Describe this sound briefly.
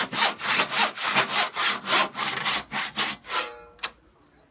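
Hand saw cutting across a timber board in quick back-and-forth strokes.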